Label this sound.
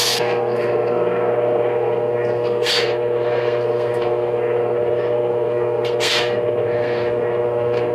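breathing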